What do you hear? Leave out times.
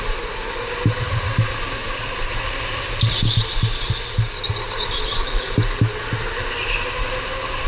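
Electric indoor go-kart driven round the track: the motor's whine rises and falls again and again with speed.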